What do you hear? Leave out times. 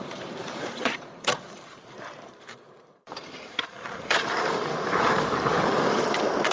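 Skateboard wheels rolling on concrete, with several sharp clacks of the board striking the ground during tricks.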